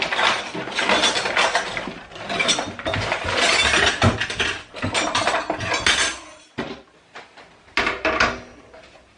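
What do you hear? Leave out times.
Metal kitchen utensils and gadgets clattering and clinking as a junk drawer is emptied and its contents sorted through on a counter.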